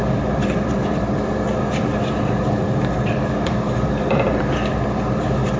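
Soft handling sounds of bread dough being pinched off and rolled into balls by hand on a floured counter: faint rubs and light taps, with one sharper knock about four seconds in. A steady low hum runs underneath.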